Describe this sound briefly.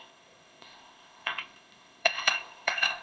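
Metal serving spoon clinking against a serving bowl and plate while food is spooned out: about six short ringing clinks.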